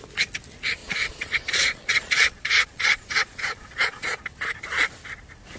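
A canine lying on its back panting quickly in short breaths, about four a second, while a hand rubs it, with dry leaves rustling under it. A low thump comes near the end.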